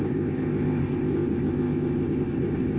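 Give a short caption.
Turbocharged Suzuki Hayabusa 1300 inline-four drag bike engine.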